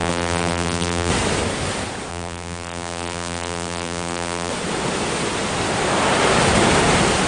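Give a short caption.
Ocean surf breaking and washing up a beach.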